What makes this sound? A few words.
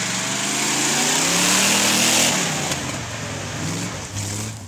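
pickup truck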